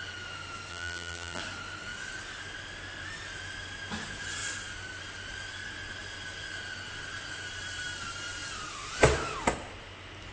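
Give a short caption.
A tiny micro FPV drone flying: its small motors and propellers give a high buzzing whine that rises and falls in pitch with the throttle. The whine cuts out briefly several times, and there are several sharp knocks.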